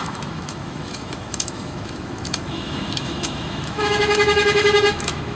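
A vehicle horn honks once, about four seconds in, a single buzzy blast lasting about a second. Scattered light clicks run under it.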